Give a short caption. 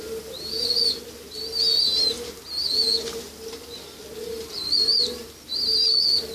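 Domestic pigeons cooing continuously.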